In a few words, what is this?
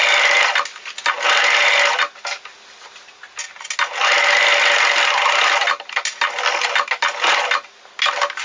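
sewing machine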